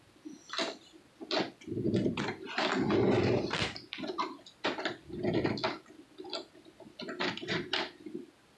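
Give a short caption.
Irregular clicks and light knocks.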